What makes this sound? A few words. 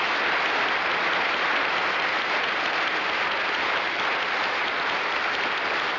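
audience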